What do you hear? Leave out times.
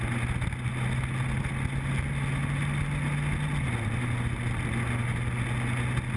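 Motorcycle engine running steadily under way, with wind rushing over the onboard microphone.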